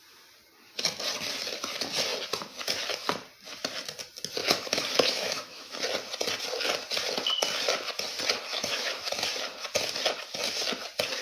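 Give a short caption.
A spoon stirring a gritty mix of sugar and coconut oil in a bowl: a dense crunchy scraping with clinks of the utensil against the bowl.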